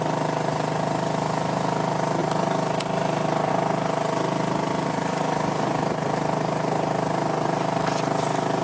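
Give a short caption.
Small outboard motor on a canoe running at a steady, even pitch.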